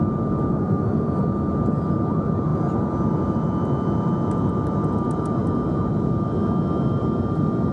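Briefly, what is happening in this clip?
Steady cabin noise inside a Bombardier CRJ900 airliner in flight: the even roar of its rear-mounted General Electric CF34 turbofan engines and the airflow, with a steady high whine running through it.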